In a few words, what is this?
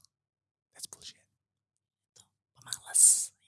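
whispering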